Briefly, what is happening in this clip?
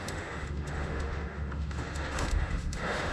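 Wind rumbling on the microphone under patchy rustling and a few sharp clicks from gear being handled, such as fishing rods at a truck's tailgate.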